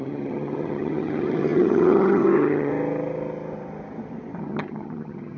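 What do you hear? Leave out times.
2014 Ford Mustang GT's 5.0-litre V8 through a Borla ATAK catback exhaust, accelerating hard.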